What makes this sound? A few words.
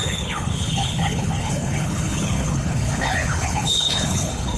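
motorcycle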